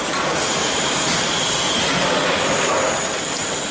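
Vertical form-fill-seal packing machine running while bagging sprouts: a steady, dense mechanical noise with faint high-pitched tones that come and go.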